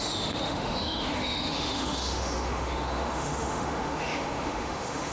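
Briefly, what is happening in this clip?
Many small birds chirping and calling on and off over a steady hiss of background noise, with a few sharp ticks.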